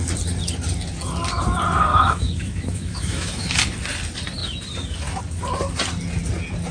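Farmyard chickens: a hen's drawn-out call about one and a half seconds in, then a few short clucks, over a steady low hum.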